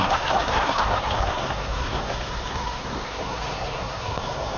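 A small mountain stream rushing steadily.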